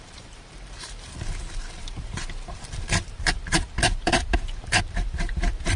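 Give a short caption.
Leftover flesh being scraped off the backbone of a filleted isaki (threeline grunt) on a cutting board.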